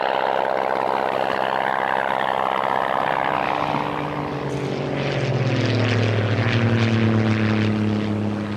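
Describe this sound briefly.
Miles Messenger's 140-horsepower de Havilland Gipsy Major engine and propeller droning steadily as the light aircraft flies past.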